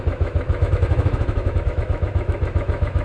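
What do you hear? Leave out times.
Royal Enfield 500's single-cylinder engine running with an even, rapid beat of exhaust thumps.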